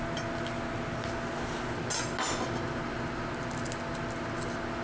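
A kitchen knife clacking sharply once against the counter about two and a half seconds in, just after a lighter double tap, with small scattered clicks of a garlic clove being handled and peeled, over a steady faint hum.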